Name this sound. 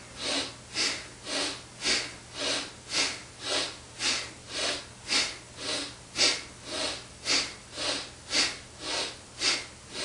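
breathing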